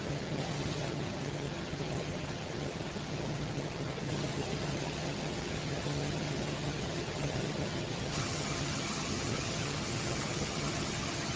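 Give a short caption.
Rushing water of a mountain stream and small rocky waterfall, a steady loud hiss.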